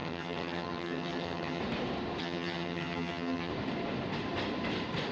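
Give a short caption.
Mumbai suburban electric local train running past along a platform: a steady rumble of the carriages with the wheels clicking over the rail joints.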